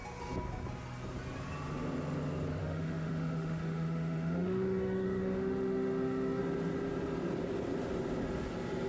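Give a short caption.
A 300 hp outboard motor on a centre-console boat accelerating.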